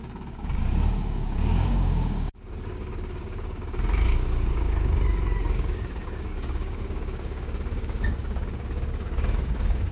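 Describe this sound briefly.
Sonalika 750 DI RX tractor's diesel engine running steadily.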